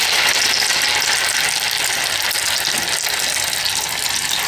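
Batter-coated paneer deep-frying in hot oil in a pan: a steady sizzle with dense fine crackling, swelling louder near the end.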